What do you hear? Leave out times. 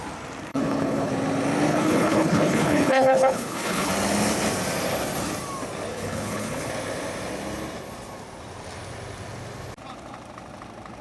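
Heavy lorries driving past with diesel engines running and pulling away.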